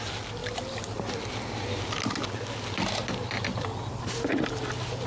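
Fishing tackle being handled as a float rod is lowered onto its rest: a few sharp clicks in the middle and a single knock near the end.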